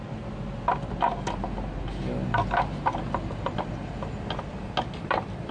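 Glazed ceramic drawers clicking and knocking against a carved wooden frame as they are set back into it by hand, an irregular run of sharp taps.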